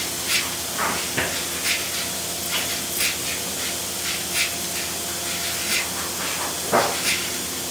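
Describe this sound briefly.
Pipeline milking system running: a steady hiss and hum of the vacuum line.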